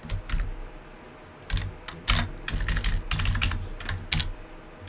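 Typing on a computer keyboard: a couple of keystrokes about half a second in, then a quicker run of keystrokes through the second half.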